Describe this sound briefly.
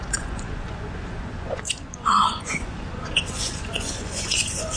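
Close-miked eating: biting and chewing with many small wet mouth clicks and several louder crunchy bites, over a steady low hum.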